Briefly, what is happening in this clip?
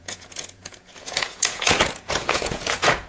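A clear plastic blister cover is peeled off a vacuum-formed packaging tray, crinkling and crackling irregularly.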